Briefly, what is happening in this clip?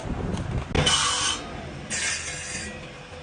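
Handheld drill driving screws into wooden bed-frame panels: short runs of the drill among sharp clicks and knocks as the boards are handled.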